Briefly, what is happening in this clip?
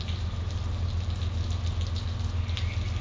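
A freight train passing, its cars and wheels rumbling on the rails.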